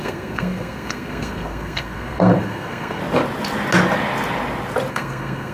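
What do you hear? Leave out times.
Glass jars with metal screw lids being set down on a wooden tabletop after shaking.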